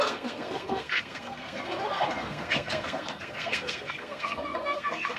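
A flock of Rainbow Rooster hens clucking and calling at a feeding trough, with one loud squawk right at the start and a few sharp clicks among the calls.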